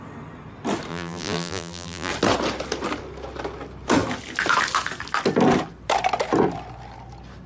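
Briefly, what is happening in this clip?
Straight sword with a patterned steel blade slashing through full plastic water bottles: three bursts of sharp cracks and crunching plastic, with splashing water.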